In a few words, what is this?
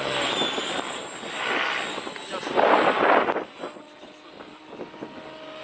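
RC helicopter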